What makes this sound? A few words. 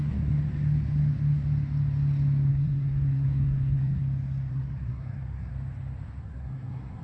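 UTV engine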